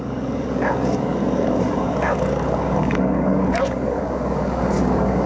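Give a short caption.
Steady low drone of a helicopter flying at a distance.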